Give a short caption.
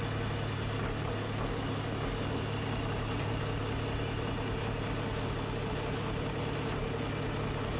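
Diesel farm machinery running: a Claas Jaguar 940 forage harvester chopping maize and blowing it into a tractor-drawn silage wagon.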